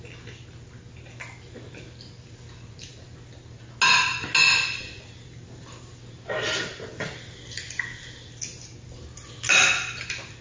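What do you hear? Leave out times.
A metal fork and a plastic knife scrape and clink against a plate as sausage is cut.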